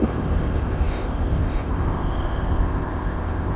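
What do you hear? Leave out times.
Steady low roar of a jet airliner's cabin in flight, with a few faint clicks.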